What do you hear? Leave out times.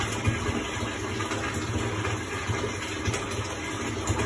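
Steady rushing background noise, with a few soft low thumps.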